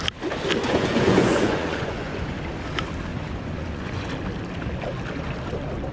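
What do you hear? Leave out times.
Sea waves washing against breakwater rocks, with wind on the microphone.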